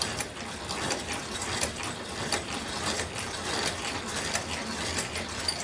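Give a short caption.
Hand-cranked Silver drill press being turned, its gears and feed ratchet clicking rapidly as a large bit cuts into steel plate.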